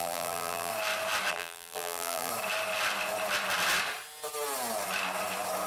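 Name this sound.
rotary tool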